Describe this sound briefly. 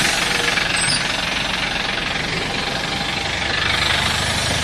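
Karosa B931 city bus's Renault MIHR diesel engine idling at a stop, heard at the door and on board.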